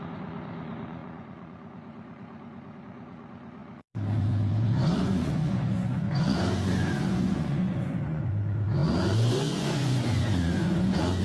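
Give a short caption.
Detroit Diesel 8V92 two-stroke V8 diesel truck engine revving up and down in repeated rising and falling sweeps, with a high whine riding over the engine note.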